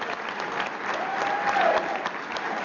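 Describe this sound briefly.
Audience applauding, a dense steady patter of many hands clapping.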